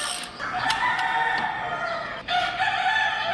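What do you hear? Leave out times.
Roosters crowing: several long, drawn-out crows, one after another.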